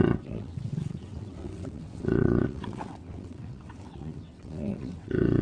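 Bison calling three times, short deep grunting bellows a couple of seconds apart, with fainter grunting between.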